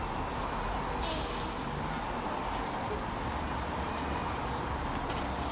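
Steady city street traffic noise from cars, buses and scooters moving through a busy intersection.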